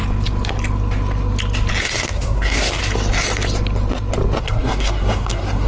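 Close-miked eating sounds: chewing and crunching with a quick string of small crackles and clicks, densest a couple of seconds in, over a steady low hum.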